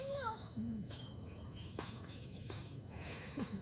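A steady, high-pitched drone of insects in the riverside vegetation, the loudest sound throughout, with a short spoken word at the start and a couple of faint clicks in the middle.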